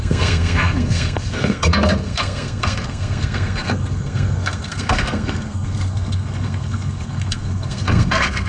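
Sharp metallic clicks and knocks from a long breaker bar and socket working the lower shock-mount nut off a Ford F-250's front shock absorber, the loudest knocks about two seconds in and about eight seconds in. A steady low hum runs underneath.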